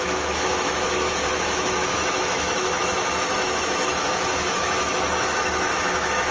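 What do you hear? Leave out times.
Metal lathe running steadily with a gear whine, turning a finishing pass on a cast aluminium bar.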